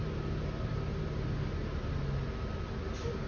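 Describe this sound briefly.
Cabin noise of a 2005 New Flyer C40LF bus.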